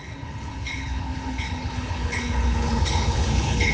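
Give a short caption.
Amtrak diesel passenger locomotive's multi-chime air horn: a short blast.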